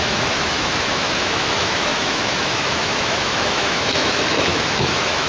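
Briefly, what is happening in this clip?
Steady, even hiss on the nest camera's outdoor microphone.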